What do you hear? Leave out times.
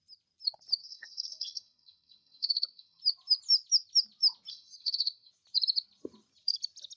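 Kolibri ninja (copper-throated sunbird) singing in lively, high-pitched bursts: short chirps and fast twittering trills repeated with brief pauses.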